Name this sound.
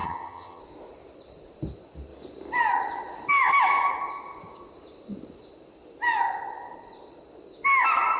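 animal calls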